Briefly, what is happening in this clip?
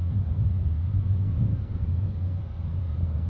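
Electric freight locomotive, Green Cargo's Mb 4007, approaching at the head of a train of covered hopper wagons.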